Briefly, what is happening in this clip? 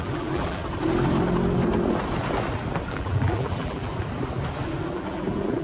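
Polaris RZR 1000 side-by-side running along a gravel trail, its engine drone mixed with steady wind noise on the microphone.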